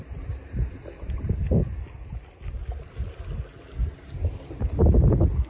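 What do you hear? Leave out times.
Wind buffeting a phone microphone.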